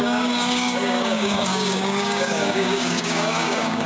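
Several autocross saloon cars' engines running hard together on a dirt track. One engine note steps down in pitch about a second in, and the other notes rise and fall.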